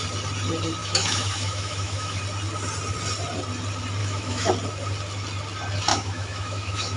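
Spoon stirring and scraping rice around a frying pan, with a few sharper scrapes against the pan, the loudest about four and a half seconds in, over a steady low hum.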